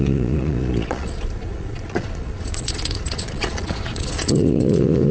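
A cat growls low and steadily. The growl breaks off about a second in and starts again near the end. In between, a tinsel sparkle ball rustles and crinkles with a few light clicks as the cat bats it on the floor.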